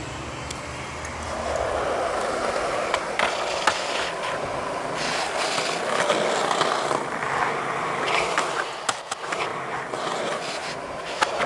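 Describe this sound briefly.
Skateboard wheels rolling over rough pavement, with sharp clacks of the board popping and landing at several points.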